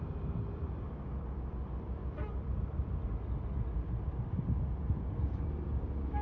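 Heavy diesel engines running with a steady low rumble: a tri-axle dump truck standing beside a working Cat 330C excavator. A few faint clinks come through partway in.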